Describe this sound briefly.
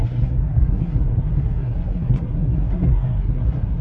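A car engine idling, a steady low rumble heard from inside the cabin.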